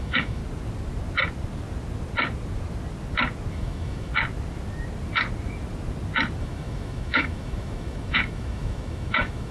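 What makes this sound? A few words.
clock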